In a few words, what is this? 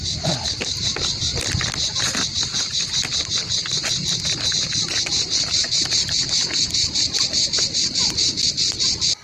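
insects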